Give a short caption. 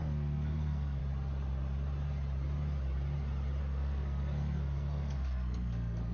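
CFMOTO UForce 600 side-by-side engine running under load while driving on its newly fitted RNG primary clutch kit, heard from the driver's seat.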